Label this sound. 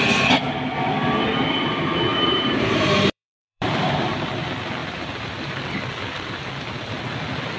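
rain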